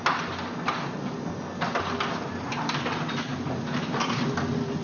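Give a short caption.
Chamberlain garage door opener running as it raises a sectional garage door: a steady motor hum with scattered clicks and rattles from the door.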